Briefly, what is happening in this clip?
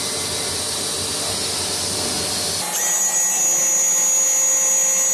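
CNC machine's spindle running, engraving into an anodized aluminium brake caliper with a fine engraving bit.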